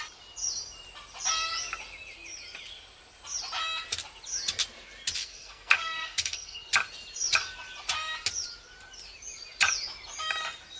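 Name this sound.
knife chopping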